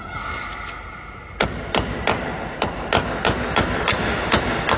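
Small hammer striking, about ten sharp blows at roughly three a second starting about one and a half seconds in, fixing a plastic electrical cutout box to a wall.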